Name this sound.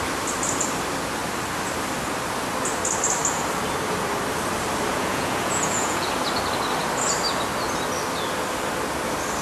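bird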